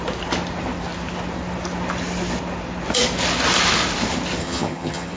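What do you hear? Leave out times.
Napa cabbage leaves being handled and packed into a stainless steel stockpot from a mesh colander.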